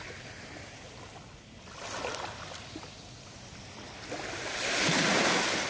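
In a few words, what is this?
sea waves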